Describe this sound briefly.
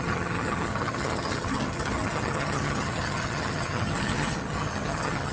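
Diesel engine of a Sonalika DI 42 RX 42 hp tractor running steadily as the tractor is driven, heard close from the driver's seat.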